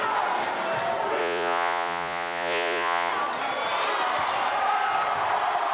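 Basketball dribbled on a hardwood gym floor, repeated bounces under a steady din of crowd voices in the gym.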